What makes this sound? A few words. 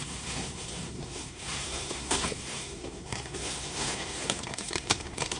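snack wrapper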